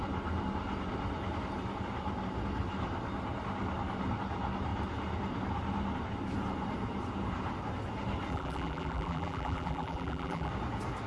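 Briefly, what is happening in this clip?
Passenger train running, heard from inside the carriage: a steady rumble of wheels on the rails, with a few faint clicks.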